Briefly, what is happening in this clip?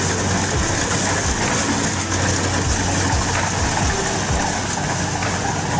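Rice combine harvester running steadily as it cuts through the rice.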